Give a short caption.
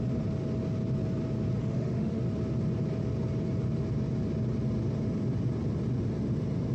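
Steady cabin noise of a jet airliner in flight, heard from a window seat over the wing: the engines and rushing air make a loud, even rumble with a faint steady whine above it. The aircraft is descending.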